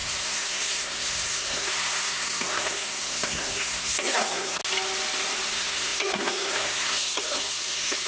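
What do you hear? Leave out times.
Marinated mutton sizzling as it fries in hot ghee in a large metal pot, stirred with a flat metal spatula that scrapes against the pot now and then.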